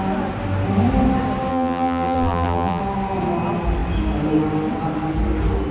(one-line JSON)
{"title": "Sanmin Park - Community Centre", "date": "2012-03-29 16:18:00", "description": "in the Community Centre, Living in the vicinity of the old people are gathering and singing, Sony ECM-MS907, Sony Hi-MD MZ-RH1 (SoundMap20120329- 28)", "latitude": "22.65", "longitude": "120.30", "altitude": "11", "timezone": "Asia/Taipei"}